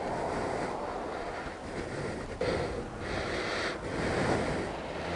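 Rushing, wind-like noise on a helmet camera's microphone, swelling and fading irregularly, with a brief sharp click near the end.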